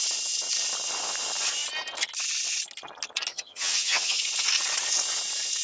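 Water spraying from a hose wand and hissing against a lawn tractor as it is washed down. The spray stops a little after one and a half seconds in and starts again about three and a half seconds in.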